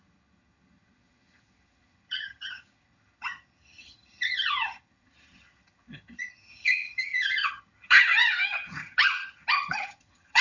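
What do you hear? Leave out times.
Small long-haired dog whining and yipping in short, high-pitched cries that fall in pitch, begging for its food while it is made to wait.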